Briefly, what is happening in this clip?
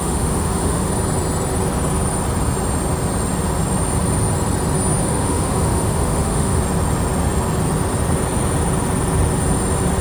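Helicopter engine and rotor noise heard from on board.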